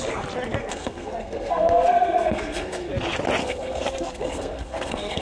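Pickup basketball on an outdoor concrete court: a few sharp thuds of the ball, the loudest a little past halfway, under distant voices of players calling out.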